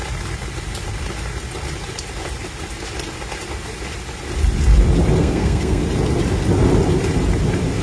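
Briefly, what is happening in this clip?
Steady rain and storm noise during a night thunderstorm.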